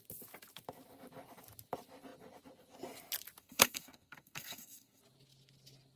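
Paper and cardstock handled on a wooden tabletop: soft rustling and light taps, with a sharp knock a little before four seconds in as a small plastic liquid-glue bottle is set down. A faint low hum starts near the end.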